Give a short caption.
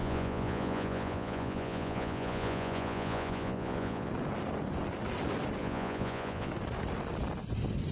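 Wind buffeting a phone's microphone on a moving motorcycle, a loud steady rush over the road and engine noise.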